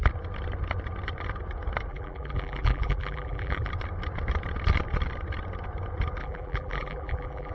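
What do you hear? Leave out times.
Wind buffeting and rattling on a handlebar-mounted camera while riding along a road.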